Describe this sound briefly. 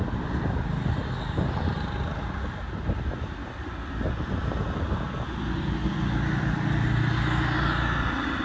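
Wind buffeting the microphone.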